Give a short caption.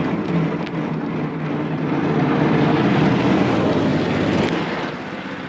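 Off-road go-kart engine running steadily as the kart drives slowly over rough ground, with wind on the microphone.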